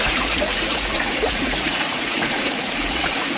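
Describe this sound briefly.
Shallow rocky stream trickling steadily over stones, with a few small splashes as a cloth is washed in it. A steady thin high-pitched whine runs behind it.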